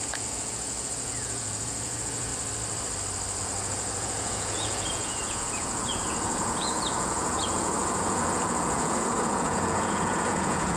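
Steady high-pitched drone of insects in roadside forest, with a few short bird chirps around the middle. A minibus drives up slowly, its engine and tyres growing louder through the second half.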